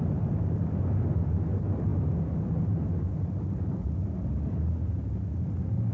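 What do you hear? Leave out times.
Steady traffic noise from cars on a busy city boulevard, heard through a lo-fi early reel-to-reel videotape recording.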